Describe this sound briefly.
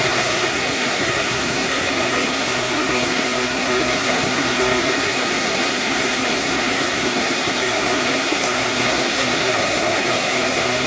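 Electric air blowers of a Bernoulli ball-levitation exhibit running steadily: a constant rush of air with a few steady tones in it.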